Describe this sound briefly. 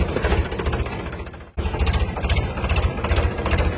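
Dubbed-in tractor engine sound running with a rapid, even chugging beat.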